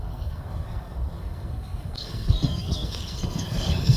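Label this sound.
birds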